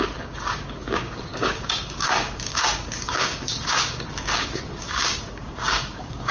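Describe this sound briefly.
Raw green onion stalk being bitten and chewed.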